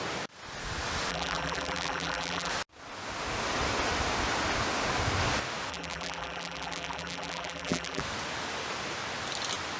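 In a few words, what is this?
stream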